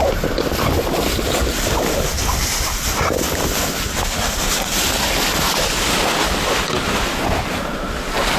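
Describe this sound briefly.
Footsteps and rustling through field cover, irregular, with a few sharper snaps.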